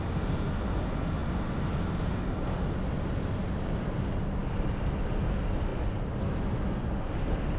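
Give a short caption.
Steady low rumble of a car driving on city roads: engine and tyre noise.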